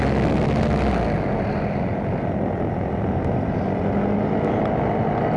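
Paramotor engine and propeller running steadily in flight.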